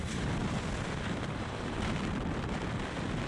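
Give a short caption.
Freefall wind rushing over the camera's microphone during a skydive, a loud steady roar.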